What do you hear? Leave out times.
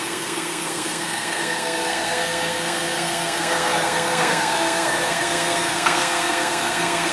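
A shingle delivery truck's engine and the hydraulics of its truck-mounted knuckle-boom crane run steadily as the boom is raised.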